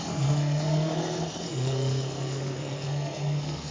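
Diesel semi tractor accelerating hard down a drag strip, its engine note loud and steady. The pitch drops abruptly about half a second in and again just under two seconds in as it shifts up through the gears.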